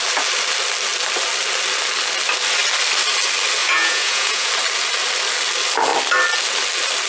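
Chopped carrots, celery, shallots and garlic sizzling steadily in oil in a stainless steel sauté pan while a wooden spatula stirs them. The spatula knocks against the pan with a short ring once about halfway through and twice more a couple of seconds later.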